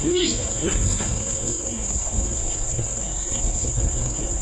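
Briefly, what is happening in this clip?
Insects trilling steadily in one continuous high-pitched tone, with faint distant voices underneath.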